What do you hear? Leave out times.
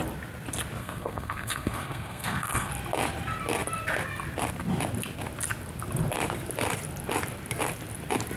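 Close-miked chewing of rice and ridge gourd curry: a steady run of short, wet clicks and smacks from the mouth.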